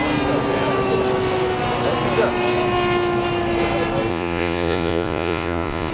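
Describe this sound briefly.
The engine and propeller of a large 1:2.5 scale Speed Canard radio-controlled model airplane in flight.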